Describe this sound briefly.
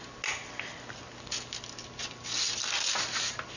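Parchment paper on a baking sheet rustling faintly as pastry dough is unrolled onto it from a wooden rolling pin.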